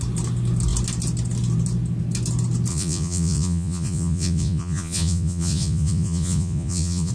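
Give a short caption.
Fingers typing on a small keyboard: soft key clicks in uneven runs and pauses.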